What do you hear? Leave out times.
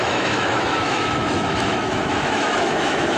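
Airbus A320 jet airliner on final approach flying low overhead.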